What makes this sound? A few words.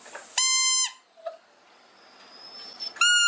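squeaky toy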